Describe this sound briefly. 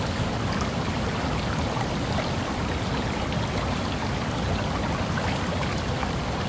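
A river running over a line of rapids, a steady rushing of water.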